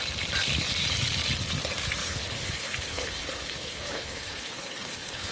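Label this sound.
frying food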